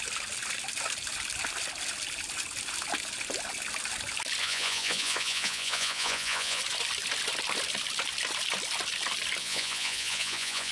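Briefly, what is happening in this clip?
Water pouring from a bamboo pipe and splashing onto the paddles of a small bamboo water wheel and into a shallow pond.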